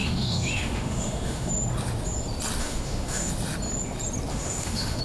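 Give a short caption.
Small songbirds calling in the forest: a long run of thin, evenly repeated high notes with a few short warbling phrases, over a steady low outdoor background noise.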